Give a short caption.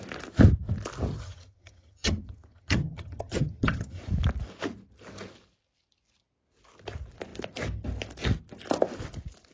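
Glossy slime being stretched, folded and squeezed by hand: a string of sticky crackles, squelches and tearing sounds, with dull thunks as it is pressed down on the wooden table.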